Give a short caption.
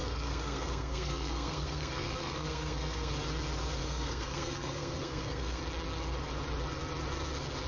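Overwintering honeybee colony humming inside the hive, heard close up at the inner cover.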